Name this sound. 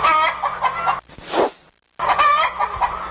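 chicken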